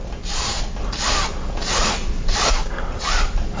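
A wide flat paint brush swished across a wet oil-painted canvas in long horizontal strokes. It makes about five short scraping hisses, one every half second or so.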